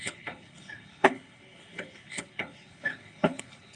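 A Mahindra jeep's brake pedal and linkage being pumped to bleed air from a freshly rebuilt master cylinder. There is a sharp clunk about every two seconds, twice, with lighter clicks in between and a short squeak just before each clunk.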